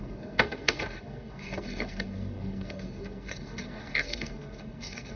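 A folded paper instruction manual being handled and folded, rustling, with a few short sharp crackles.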